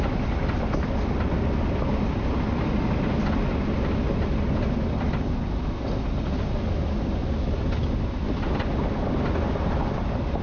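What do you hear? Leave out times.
Steady low rumble of a vehicle driving, tyre and road noise over a running engine, with scattered faint clicks and rattles.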